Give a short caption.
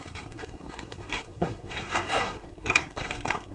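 Freshly cooked potato fries tipped out of an Arzum air fryer's perforated basket onto a plate.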